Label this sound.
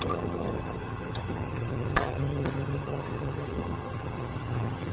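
frying oil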